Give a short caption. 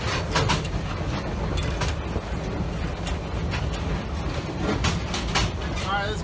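Passenger train running: a loud steady rumble with frequent clicks from the wheels and rails.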